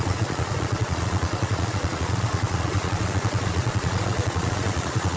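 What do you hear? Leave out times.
Steady rushing of a fast, swollen flood river, with a low fluttering rumble underneath.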